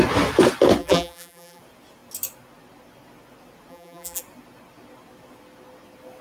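A loud burst of handling noise, lasting about a second, then two brief faint clicks about two seconds apart.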